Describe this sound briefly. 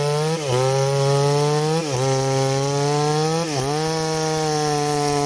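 A two-stroke chainsaw cuts through longan wood.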